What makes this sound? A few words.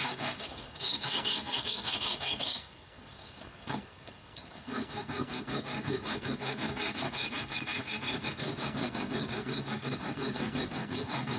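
file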